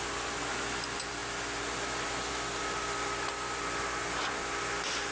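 Steady mechanical hum and hiss of workshop background noise, with a few light clicks as a rubber seal and a wooden block are handled on a metal timing cover, and a sharper tap near the end.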